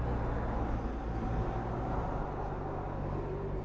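A 500 cc motorcycle's engine running steadily at highway speed, with a rush of wind and road noise over it; the engine note shifts slightly about a second in.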